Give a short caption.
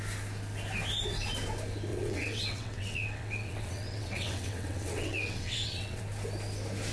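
Birds calling.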